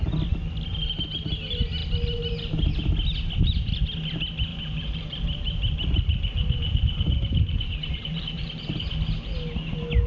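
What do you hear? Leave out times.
Birds chirping in a dense, continuous chorus of rapid high calls.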